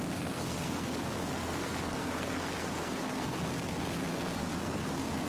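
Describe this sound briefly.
Light propeller aircraft's engine droning steadily, heard from inside the cabin, with a constant rush of air noise over it.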